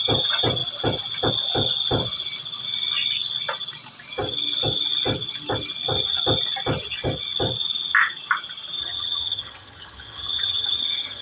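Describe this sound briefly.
Night chorus of calling insects: a steady high-pitched trill.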